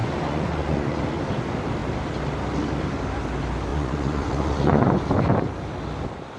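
Vehicle on the move: steady engine and road noise with wind buffeting the microphone, gusting louder about four and a half seconds in and again near the end.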